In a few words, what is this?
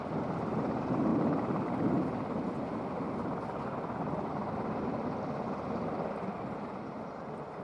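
engine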